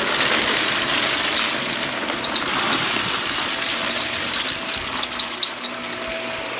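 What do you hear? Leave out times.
Shark upright vacuum running on carpet and sucking up small hard debris: a dense crackling rattle of bits being crunched and pulled up through the nozzle, over the steady hum and whine of the motor.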